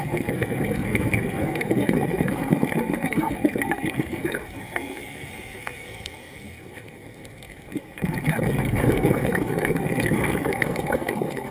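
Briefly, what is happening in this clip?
Scuba diver breathing through a regulator underwater.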